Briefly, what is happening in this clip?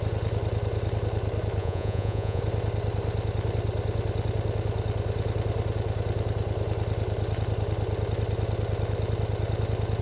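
Polaris 850 XP ATV's twin-cylinder engine idling steadily, heard from the vehicle's own rack.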